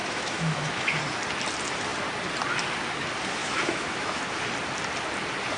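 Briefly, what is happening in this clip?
Steady, even hiss of background noise with a few faint scattered ticks.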